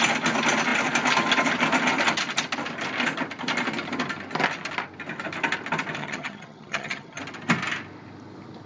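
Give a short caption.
Anchor chain rattling fast over the windlass as an Ultra stainless steel anchor self-launches from the bow roller and is winched back in, in two long runs of clatter.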